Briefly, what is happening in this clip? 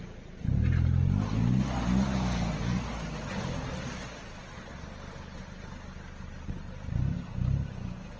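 Nissan Patrol Y61's ZD30 four-cylinder turbodiesel revving up and down over and over, with the hiss of spinning mud tyres throwing mud and water.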